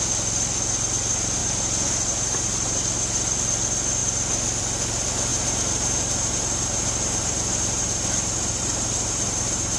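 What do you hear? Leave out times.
Portable bandsaw sawmill running steadily: an even engine hum with a steady high whine over it.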